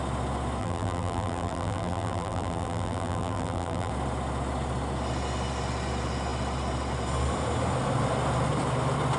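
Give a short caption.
KiHa 47 diesel railcar's engines idling with a steady low hum.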